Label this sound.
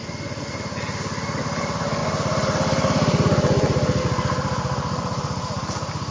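motorcycle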